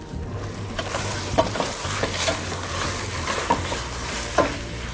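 Chicken pieces browning in hot oil in a stainless steel pot, sizzling steadily from about a second in. A long-handled spoon stirs them, knocking sharply against the pot several times.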